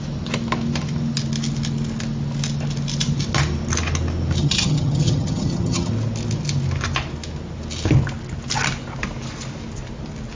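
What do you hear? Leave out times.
Scattered sharp clicks, taps and light scrapes of metal tweezers and pry tools against a cracked iPad 6 glass digitizer and its broken glass, as the digitizer is pried off. A low hum runs underneath.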